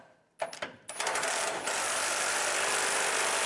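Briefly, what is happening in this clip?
Cordless impact wrench hammering bolts tight in several bursts.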